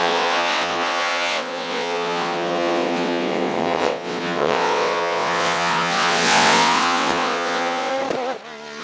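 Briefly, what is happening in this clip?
Alfa Romeo 2.5 L V6 in the Juno Racing CH2 hillclimb prototype, run without sound restrictors, revving hard under acceleration. Its pitch climbs and falls back again and again as it shifts up through the gears.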